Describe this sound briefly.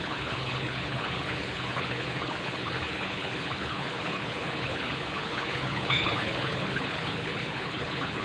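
Chicken deep-frying in hot oil in a wok: a steady sizzle and bubbling.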